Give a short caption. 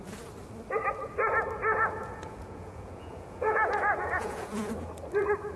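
Insects buzzing.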